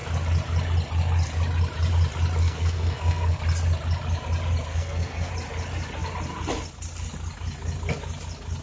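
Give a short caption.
Hino six-wheel dump truck diesel engines: first one idling with a steady low throb.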